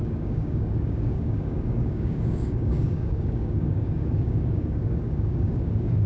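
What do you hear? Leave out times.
Car driving on a snow-covered highway, heard from inside the cabin as a steady low road and engine rumble.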